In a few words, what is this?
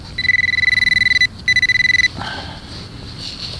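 metal detector pinpointer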